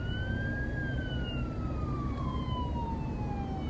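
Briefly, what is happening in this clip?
Police car siren in a slow wail.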